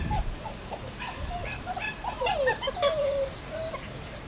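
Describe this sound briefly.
German Shepherd puppies whimpering and yipping: many short, high calls in quick runs, some gliding up or down in pitch.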